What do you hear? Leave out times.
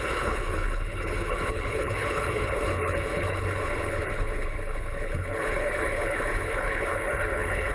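Fighter jet's engines running at high power, heard from inside the cockpit during the takeoff roll and climb-out: a steady mix of roar and hum.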